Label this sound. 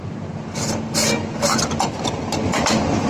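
plastic casing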